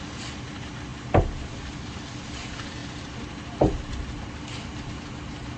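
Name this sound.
engine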